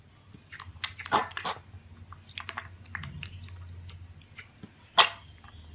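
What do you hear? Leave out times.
A piglet lapping milk from a steel bowl: irregular wet slurping clicks.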